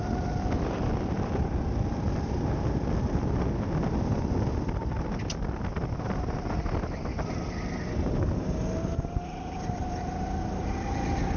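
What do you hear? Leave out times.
Go-kart engine heard from the driver's seat at racing speed, its revs rising along the straights and dropping for the corners, over a dense rumble.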